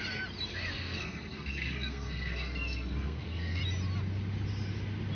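A flock of gulls calling over one another: many short, overlapping squawking cries, with a steady low hum underneath.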